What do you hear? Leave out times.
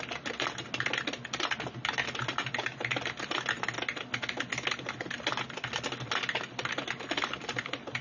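Fast continuous typing on a BTC 5100C keyboard with BTC dome-with-slider switches.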